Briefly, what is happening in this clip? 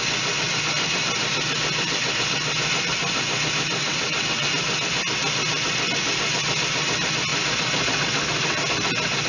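Atlas 618 (Craftsman 101) six-inch lathe switched on with a click.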